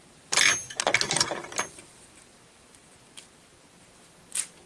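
Small hard fly-tying tools being handled on the bench. There is a sharp clack about half a second in, with a faint metallic ring. A second of quick light clicking and rattling follows, then one more click near the end.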